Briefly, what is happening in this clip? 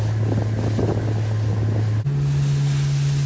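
Motorboat engine running with a steady hum.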